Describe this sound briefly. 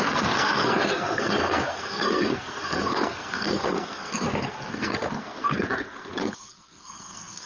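A Gauge 1 live-steam model of a B1 locomotive runs past close by with a rushing hiss of steam and wheels. Its coaches follow, clicking quickly and unevenly over the track.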